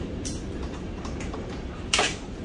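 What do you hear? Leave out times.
Irregular light clicks and metal taps from hand tools working inside a stripped microwave's sheet-metal chassis.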